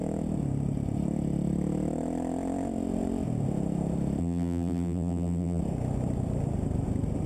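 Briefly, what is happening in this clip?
Enduro motorcycle engine heard close up from the bike while riding, its pitch rising and falling again and again as the throttle opens and closes.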